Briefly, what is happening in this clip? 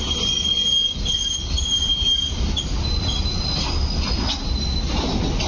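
Indian Railways BOXN open-top freight wagons rolling past on steel wheels, with a steady rumble and occasional wheel clacks over rail joints.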